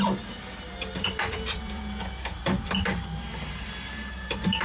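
Stepper motors of a DIY Lowrider CNC whining as the machine jogs, stopping a fraction of a second in; then a handful of light clicks and taps while it stands still.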